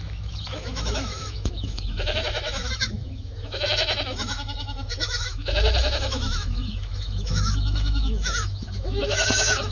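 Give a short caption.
Goats bleating again and again, one wavering call after another, some overlapping, over a steady low rumble.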